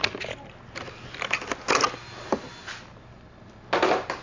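Clicks, taps and rattles of a power cable and its plastic connector being handled and plugged in, in a few short clusters, the biggest near the start and about four seconds in.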